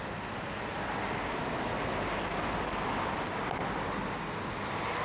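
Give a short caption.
Steady room noise at a shabu hot-pot table, with two sharp clinks of utensils on tableware.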